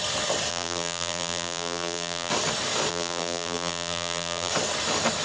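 Electric hand mixer running steadily, its twin beaters whipping egg whites into a stiffening meringue in a plastic tub.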